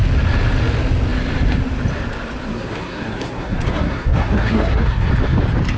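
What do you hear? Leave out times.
Wind buffeting a GoPro microphone on a moving mountain bike, with tyre noise on a dirt singletrack and scattered rattles and ticks from the bike over bumps.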